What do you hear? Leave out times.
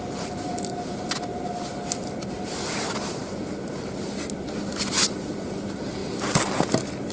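Cord being wrapped and pulled tight around crossed wooden sticks: faint scraping and rubbing of twine on bark, with a few light knocks of the sticks.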